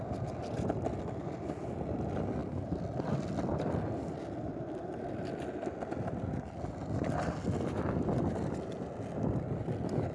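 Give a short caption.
Skateboard wheels rolling over paved ground.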